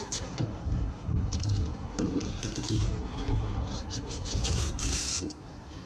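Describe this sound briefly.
Knife scraping and whittling a dry palm frond stem: a run of short, irregular scrapes and crackles.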